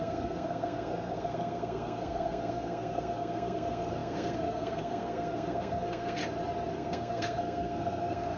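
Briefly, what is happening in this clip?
Steady machine drone of equipment running inside a food trailer, with a constant mid-pitched whine over a low rumble.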